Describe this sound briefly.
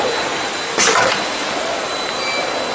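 Rotary K-cup capsule filling and sealing machine running with a steady mechanical noise, broken by four short, loud bursts of noise at uneven intervals.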